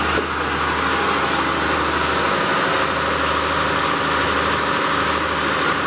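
Sri Lanka Railways S14 diesel multiple unit passing slowly at close range, its diesel engine running as a steady low drone. A steady higher hiss and a faint whine sit over the drone.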